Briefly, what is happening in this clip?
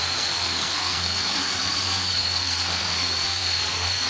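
Corded electric disc sander with a foam-backed sanding pad running steadily across a solid oak door. A high, slightly wavering motor whine sits over a low hum and the hiss of the disc on the wood.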